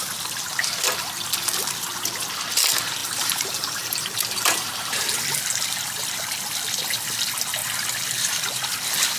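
Garden pond fountain trickling steadily, with a few sharp clicks over it, the loudest about three seconds in.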